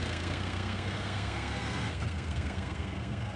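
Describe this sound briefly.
Modified landi jeep's engine running as it drives slowly, heard from inside the open cabin.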